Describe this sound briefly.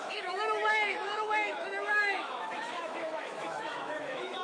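Chatter of several people talking over one another, with no single clear voice.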